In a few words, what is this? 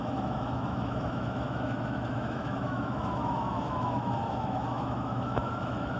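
siren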